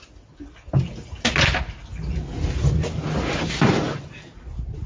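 A plastic fish crate full of fishing net being lifted out of a small boat and set down on the dock: a few knocks and thumps with rustling in between, the loudest thump a little before the end.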